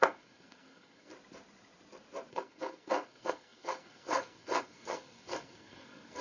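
A single click, then a CNC ball nut being twisted onto its ball screw by hand, giving a short rasping rub with each turn, about two a second. The nut is a snug fit, with no play.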